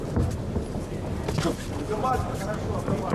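Three sharp thuds of a boxing exchange in the ring, roughly a second or more apart, over a steady low murmur of the arena crowd.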